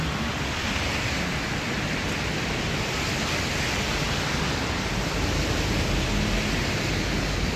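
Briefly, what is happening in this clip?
Steady rain falling on a city street, a continuous even hiss with a low rumble underneath.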